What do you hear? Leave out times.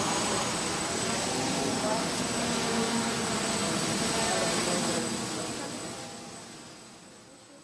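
Multirotor quadcopter flying, its electric motors and propellers giving a steady high whine, with people talking in the background.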